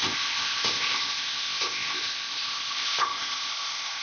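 Bean sprouts and animal-skin crackers sizzling in a metal wok as a metal spatula stirs them, with a few scrapes and clicks of the spatula on the pan, the sharpest about three seconds in. The sizzle drops away abruptly just before the end.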